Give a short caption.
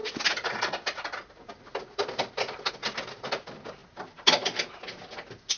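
Irregular clicks, taps and rattles of hand work on a car body: metal parts and fasteners being handled while a body panel is bolted on.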